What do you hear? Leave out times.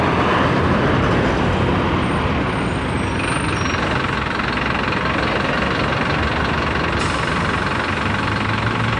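Traffic noise.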